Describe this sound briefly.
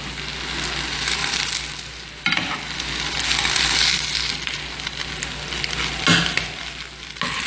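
Egg omelette frying in a non-stick pan with a steady sizzle, while a spatula knocks and scrapes against the pan now and then as it is turned and folded.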